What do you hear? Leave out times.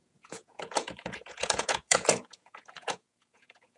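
Typing on a computer keyboard.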